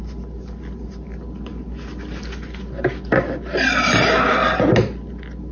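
A couple of sharp clicks, then about a second of paper napkin rustling and crumpling as hands are wiped, ending with a small tick.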